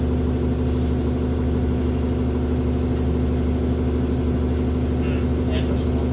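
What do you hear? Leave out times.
Steady drone of a 2007 New Flyer D40LFR diesel city bus heard from inside the passenger cabin, the engine idling evenly while the bus stands.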